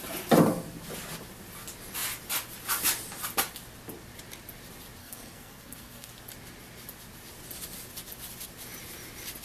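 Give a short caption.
Hand-cranked Keystone railroad tool grinder: the stone wheel turning under the crank with a rasping grind of a piece held against it and a whine that rises and falls with the cranking speed.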